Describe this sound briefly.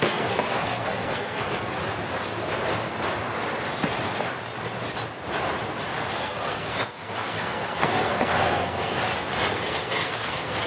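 Intermodal flatcars loaded with highway trailers rolling past.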